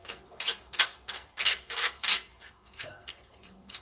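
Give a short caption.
Steel spoon scraping and pressing soaked tamarind pulp against a stainless steel mesh strainer.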